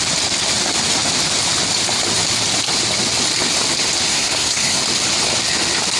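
Heavy rain pouring down in a steady hiss, with scattered sharp taps of drops striking close by.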